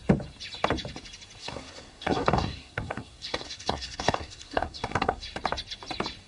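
Several people climbing down from the back of a jeep with a few thumps, then footsteps of several people on hard pavement, irregular sharp steps throughout.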